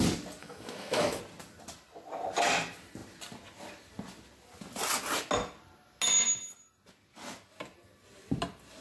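Metal clanks and scrapes from a Ford 8N hydraulic lift cover's control lever being swung along its quadrant against a newly tightened friction disc, which holds it stiffly. A ringing metallic clink about five and a half seconds in.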